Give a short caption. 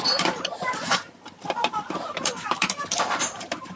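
Plastic housing and paper-guide parts of a Canon i-SENSYS LBP6670dn laser printer handled by hand: irregular clicks, taps and light knocks as the parts are pressed and fitted.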